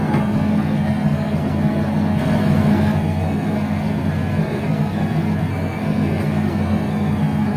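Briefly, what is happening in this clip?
Passenger train running steadily along the line, heard from its rear end: a constant hum over even rolling and rumbling noise.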